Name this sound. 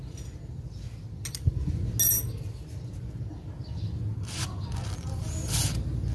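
aerosol spray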